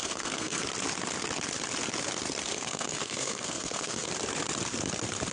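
Heavy rain falling on a tarp shelter: a dense, steady patter of many small drop ticks, with one sharper tick about four and a half seconds in.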